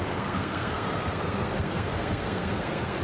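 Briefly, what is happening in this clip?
Propeller wash of the Mesabi Miner, a 1000-foot Great Lakes bulk carrier, churning close by: a loud, steady rush of water with a low hum under it.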